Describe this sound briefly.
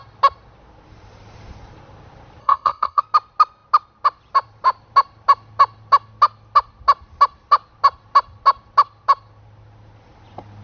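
Homemade squirrel call sounding an imitation of a squirrel's barking.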